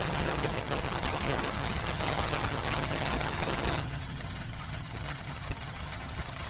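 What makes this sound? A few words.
rain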